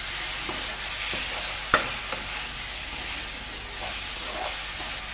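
Raw chicken pieces frying in oil with onions, green chillies and masala in a kadai, sizzling steadily while a spatula stirs and tosses them, with small scrapes and taps of the spatula on the pan and one sharp knock about two seconds in. The chicken is being seared until it turns white and changes colour.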